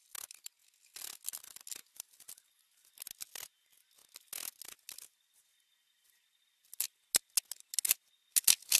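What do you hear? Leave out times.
Intermittent clicks, taps and rustling from assembling a flat-pack particleboard desk by hand: panels and small hardware being handled and set down on cardboard, with quiet gaps between.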